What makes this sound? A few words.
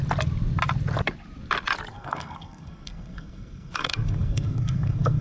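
shells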